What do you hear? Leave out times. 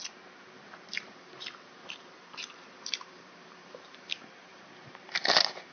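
A person biting into and chewing a fried syaphaley (meat-filled fried bread), heard up close through a clip-on microphone: a run of short crunchy and wet chewing clicks.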